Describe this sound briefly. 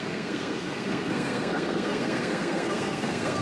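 Freight train cars rolling past.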